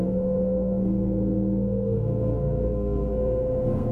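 Kintetsu 5800 series electric train running, its Mitsubishi GTO-VVVF inverter and traction motors giving several steady tones that slide slowly in pitch, over a low rumble of wheels on rail.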